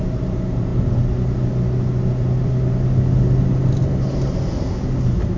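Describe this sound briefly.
A vehicle driving along the road, heard from on board: steady engine and road rumble.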